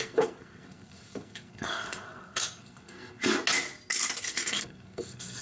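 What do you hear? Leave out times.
Irregular clicks, taps and short scraping or rustling noises of small objects being handled.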